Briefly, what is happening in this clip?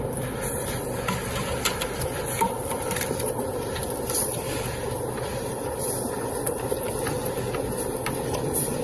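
A petrol-engine concrete mixer running steadily.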